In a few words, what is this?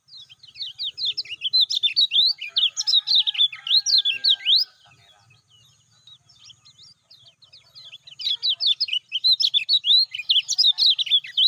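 white-eye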